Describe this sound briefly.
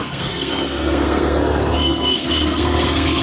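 Yamaha R15M's 155 cc single-cylinder engine under the rider, its pitch climbing as it pulls through the gears and dropping back several times, over wind rush and traffic noise.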